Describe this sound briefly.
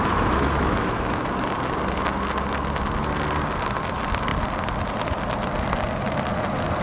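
Passing road traffic: DAF XF lorries and a van going by on a wet road, with diesel engine noise and tyre hiss.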